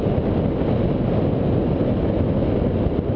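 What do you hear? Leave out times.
Steady low rumble of wind buffeting the microphone of a camera on a moving motorbike, mixed with the bike's running.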